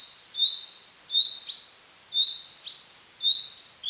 fringuello nel parco del roccolo (giugno 2003)
Parabiago Milan, Italy, 15 February 2011